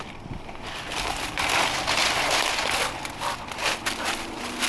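Dry palmetto fronds and grass rustling and crackling as a tracking dog pushes through the brush around a downed deer. It is fairly quiet at first and gets busier and louder about one and a half seconds in.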